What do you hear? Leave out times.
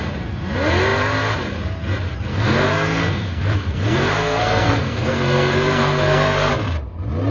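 A lifted mud truck's engine revving hard over and over as it drives through a mud pit.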